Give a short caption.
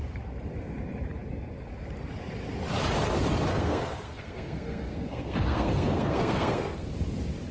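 Small sea waves breaking and washing up a sandy beach.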